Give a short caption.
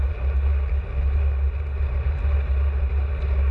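Wind buffeting the microphone of a camera on a moving bicycle: a loud, steady low rumble that does not let up.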